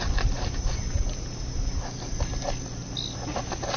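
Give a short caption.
Kitchen knife cutting and scraping inside a raw whole chicken on a wooden board, with scattered small clicks and scrapes.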